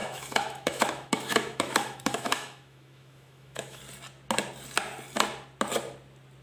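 Repeated hard knocks on an upturned plastic tub as partly frozen mango ice-cream mix is shaken and tapped out of it into a plastic mixer jar: about four knocks a second for three seconds, then a pause and three more knocks.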